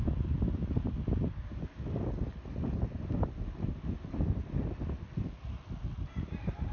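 Wind buffeting the microphone of a camera carried on a moving bicycle: a loud, gusty low rumble.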